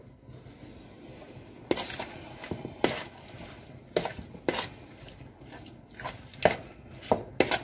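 A metal spoon clinking and scraping against a plastic mixing bowl as raw chicken pieces are stirred through their marinade. The sharp, irregular clacks begin about one and a half seconds in.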